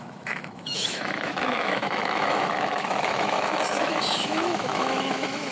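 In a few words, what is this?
RC truck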